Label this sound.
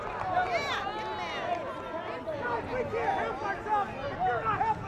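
crowd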